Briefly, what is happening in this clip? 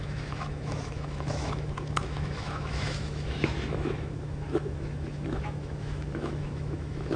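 Close-miked chewing of the last bite of a vanilla custard puff: soft wet mouth sounds and many small clicks.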